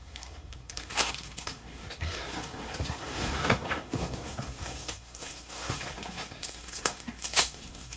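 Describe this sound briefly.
Plastic card sleeves and a foil trading-card pack wrapper being handled and torn open.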